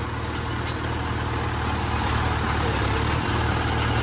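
Diesel tractor engine running steadily, a low hum that slowly grows louder, with a brief dip about three and a half seconds in.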